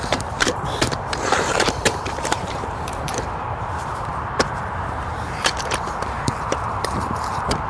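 Vevor telescopic aluminium ladder being extended section by section, each segment sliding out and snapping into its latch with a sharp metallic click. The clicks come in a quick run at first, then one at a time every second or so.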